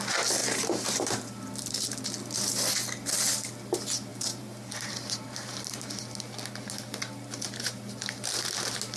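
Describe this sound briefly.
Plastic bag and newspaper crinkling and rustling as hands press hyacinth bulbs into a pot of soil, in irregular handling noises with a few louder bursts. A faint steady hum lies underneath.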